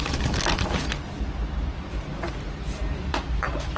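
Brown paper food bag crinkling and rustling as it is held open and handled. There is a dense burst of crackling in the first second, then scattered single crackles.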